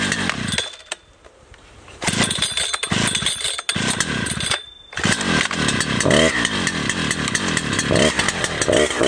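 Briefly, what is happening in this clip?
Husqvarna 3120 XP two-stroke chainsaw being pull-started.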